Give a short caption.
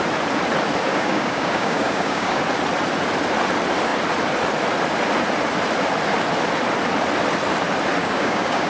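Shallow mountain stream rushing and babbling over rocks: a steady, even wash of flowing water.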